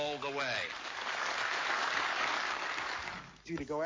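Audience applause comes in about a second in, after a man's last spoken words, and dies away shortly before the end.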